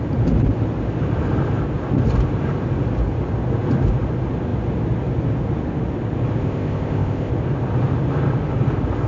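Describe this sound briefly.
Steady drone of the engine and tyres, heard from inside a vehicle's cab at highway speed.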